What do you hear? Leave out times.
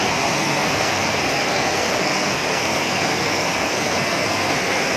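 Heavy rain pouring down.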